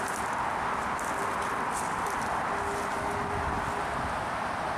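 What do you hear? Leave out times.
Footsteps crackling over dry leaves and twigs on a forest floor, a scatter of short snaps and rustles, over a steady, fairly loud background noise.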